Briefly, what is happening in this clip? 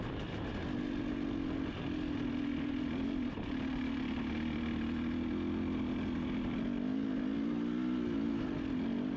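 Trail motorcycle engine running steadily under load.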